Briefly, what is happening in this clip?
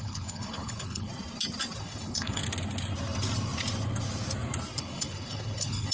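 12 mm socket wrench working the pressure-plate bolts of a Tata Ace Gold's clutch: scattered metal clicks and clinks over a steady low hum.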